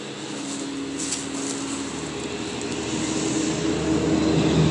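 A steady mechanical drone with a low hum, growing gradually louder.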